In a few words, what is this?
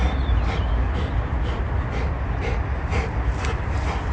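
dog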